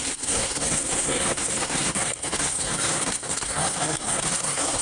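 Electric air blower running, blasting air through a metal pipe onto a freshly lit charcoal fire to bring it up to heat. A steady rush of air, with a motor hum that settles in about one and a half seconds in.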